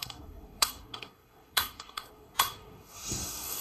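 Irregular light clicks and taps of a thin metal screwdriver and small parts against a Singer 301 sewing machine motor, about seven over the first three seconds. A soft brushing noise follows near the end.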